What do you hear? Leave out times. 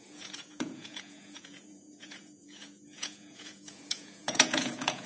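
Light metallic clicks and scrapes of a homemade steel tap wrench being handled.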